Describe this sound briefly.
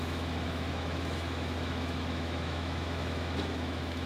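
A John Deere 2038R compact tractor drives a Frontier WC1105 three-point PTO wood chipper, which runs steadily as pine branches are fed in and chipped.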